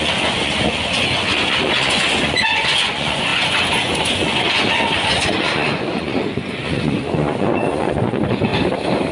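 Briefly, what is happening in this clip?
City traffic heard from a moving motorcycle.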